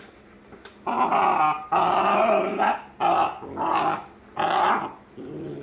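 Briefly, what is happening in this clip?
Great Dane puppy 'talking' in rough play with an older dog.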